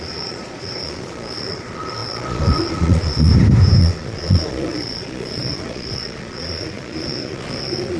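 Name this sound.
cricket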